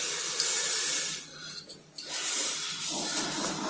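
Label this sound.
plastic parts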